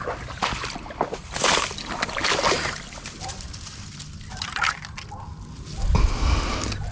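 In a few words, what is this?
wading footsteps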